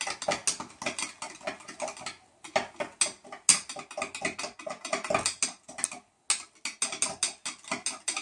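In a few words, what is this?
stirring in cup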